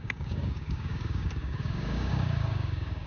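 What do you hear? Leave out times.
Motorcycle engine running steadily while riding, with wind noise on the microphone.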